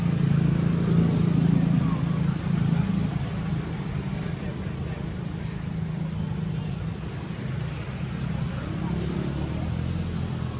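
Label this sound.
vehicle engine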